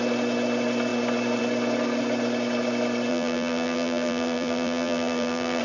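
Sherline vertical mill's spindle running an end mill as it cuts a slot through a metal workpiece: a steady motor hum with a thin high whine and a fine rapid chatter from the cut.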